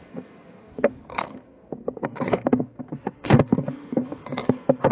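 Irregular sharp knocks and clicks, sparse for the first two seconds and then coming thick and fast, amid the movement and play of an airsoft game.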